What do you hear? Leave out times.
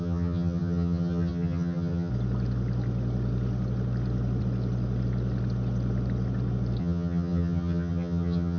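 Aquarium pump running: a steady low hum with a constant faint trickle of water.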